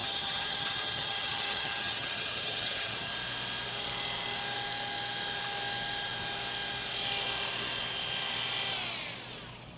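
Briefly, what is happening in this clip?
Electric hair clippers running with a steady hum as they cut short hair.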